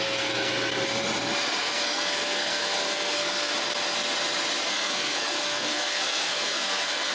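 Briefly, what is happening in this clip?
Schulz Elektro 1400 W wet-and-dry vacuum cleaner switched on.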